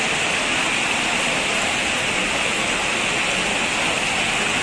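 Heavy rain pouring onto waterlogged ground, with water splashing onto a heap of broken bricks; a steady, even rush of water with no breaks.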